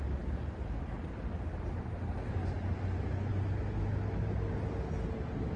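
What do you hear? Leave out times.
Steady low rumble of city road traffic.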